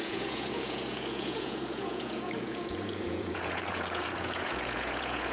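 Chicken broth being poured into a hot pan of freekeh and chicken, then bubbling in the pan, with a change in the sound partway through.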